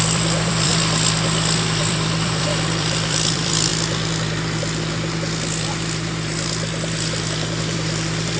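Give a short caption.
Rice combine harvester's engine running, a steady drone that slowly fades over the stretch.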